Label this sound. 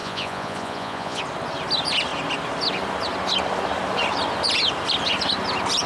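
sparrow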